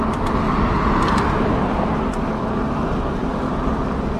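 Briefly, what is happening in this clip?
Modded fat-tire e-bike climbing a steep hill, its motor and tyres running steadily under heavy load, the kind of climb that quickly drains the battery toward cutoff voltage. Traffic swells past a few times.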